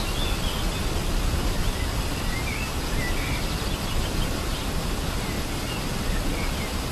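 Wind noise, a steady hiss with a flickering low rumble, with a few faint, short bird chirps scattered through.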